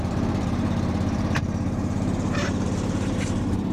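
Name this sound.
lawn tractor engine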